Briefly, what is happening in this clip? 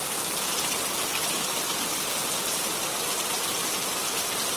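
Steady rain falling, an even hiss that holds level throughout.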